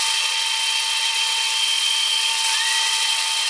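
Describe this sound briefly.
Milling machine spindle running as an end mill takes a light skim pass of a thousandth or two across the top of a small metal key, to bring the not-quite-flat surface flat. A steady machine sound with a constant high whine.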